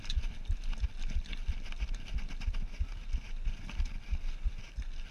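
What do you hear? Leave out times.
Cannondale Trail 7 mountain bike rolling slowly over a dirt and stony trail: a steady rattle of many small knocks and clicks from the bike and tyres over stones, over a constant low rumble.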